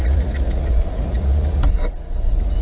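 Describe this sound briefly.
Boat's outboard motor running steadily at trolling speed under a constant low rumble.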